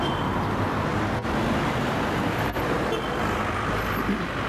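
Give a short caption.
Steady city traffic noise.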